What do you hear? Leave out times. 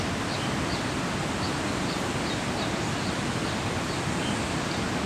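Outdoor ambience: a steady rushing hiss.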